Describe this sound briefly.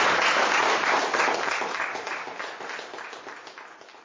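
Audience applauding.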